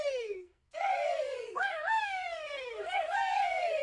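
A group of voices calling out high syllables of a vocal warm-up in unison, such as 'pay' and 'key'. There are about four calls, each sliding down in pitch, sung near the top of the voice's register.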